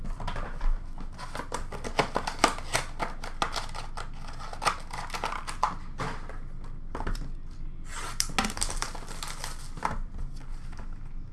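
Cardboard Upper Deck Clear Cut hockey card boxes handled and opened by hand: a busy run of clicks, scrapes and rustling card packaging being torn and crinkled, with two short lulls.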